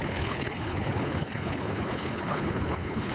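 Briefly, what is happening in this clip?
Narrow-gauge diesel locomotive engine working hard as it pulls a short passenger train up a steep grade, a loud, steady rumble.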